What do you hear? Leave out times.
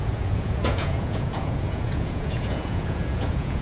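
Steady low rumble of city street traffic.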